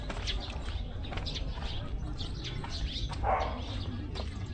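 Birds chirping in short, repeated calls over a steady low rumble, with one louder, lower call about three and a half seconds in.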